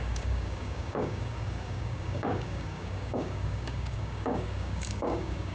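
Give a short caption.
Small, sharp clicks and taps at irregular intervals, about a dozen in all, as a laptop's flat power-switch ribbon cable is worked into its connector and pressed down by fingers against the metal chassis.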